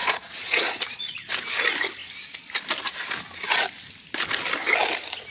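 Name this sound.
concrete mixing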